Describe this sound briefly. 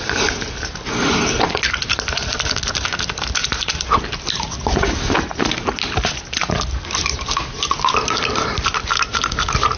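Close-up wet mouth sounds from sucking and licking a hard candy cane: a dense, irregular run of clicks and smacks.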